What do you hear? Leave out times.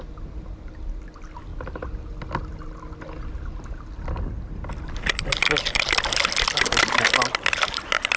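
Small electric trolling motor humming steadily, with scattered light clicks.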